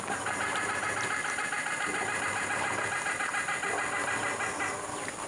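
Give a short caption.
Fingers pulling and handling sticky jackfruit bulbs, with a few soft clicks and tears.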